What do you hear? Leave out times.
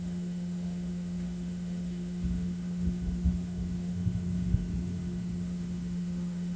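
Steady low hum inside a taxiing Boeing 737 airliner cabin.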